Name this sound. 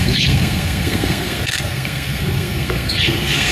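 animal call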